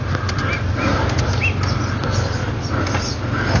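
Tomato plants rustling and clicking as they are handled, over a steady low hum, with three faint short bird chirps in the first two seconds.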